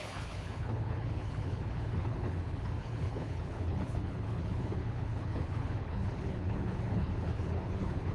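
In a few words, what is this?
car interior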